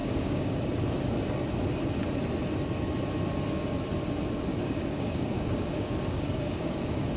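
Airliner cabin noise heard from inside on the descent to landing: a steady rumble of engines and airflow, with a faint steady whine above it.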